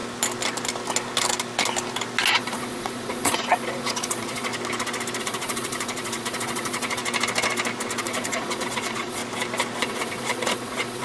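The threaded spring preload collar on a motorcycle rear shock is being turned to tighten the coil spring. A few sharp metal clicks and knocks come first, then a fast, even run of light ticks as the collar spins on its threads.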